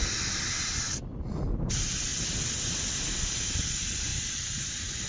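Air hissing out of a large off-road tyre through a dial-gauge tyre deflator, stopping for about half a second about a second in and then starting again: the tyre is being aired down to low pressure for off-roading.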